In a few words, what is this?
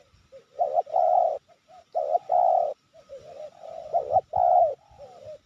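dove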